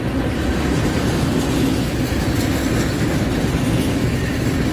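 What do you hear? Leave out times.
Rail train flatcars rolling past at a steady pace, a continuous rumble of steel wheels on the rails with light clickety-clack over the joints.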